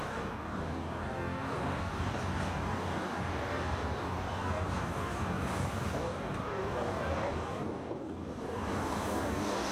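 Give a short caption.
Road traffic passing on a busy street, a steady rumble of car engines and tyres.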